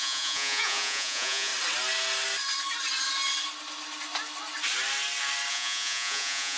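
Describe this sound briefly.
Pencil scratching along a steel rule on a pine board as lines are marked out, with light clicks and taps of the rule and square block on the wood.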